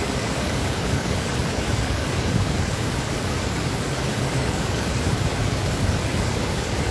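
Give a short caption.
Waterfall streaming down a cliff face and cascading over boulders: a steady, even rush of water.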